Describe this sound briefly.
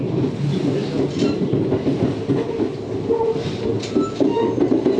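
Interior of a JR West 227-series electric train running: a steady running rumble, with the wheels clicking over rail joints and points.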